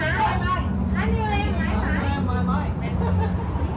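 Several people chatting and laughing together, with voices overlapping, over a steady low hum of street traffic.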